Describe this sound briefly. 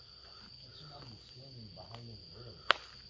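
A steady high-pitched insect trill at night, with faint footsteps and low, quiet voices underneath.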